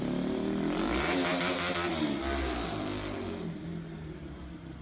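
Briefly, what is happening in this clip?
Bajaj Pulsar 200 NS single-cylinder engine running through a drilled exhaust with its plug removed, for a fuller sound.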